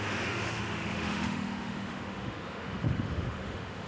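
Road traffic: motorbike and scooter engines running as two-wheelers ride past, over steady road hiss, with a brief low thump about three seconds in.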